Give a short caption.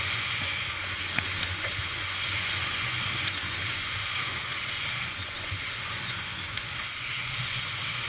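Snowboard riding fast on a groomed course: the board's edge hissing and scraping over packed snow.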